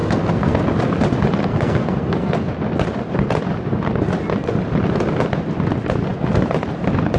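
Many fireworks going off at once: a dense, unbroken crackle of bangs and pops, with aerial shells bursting among them.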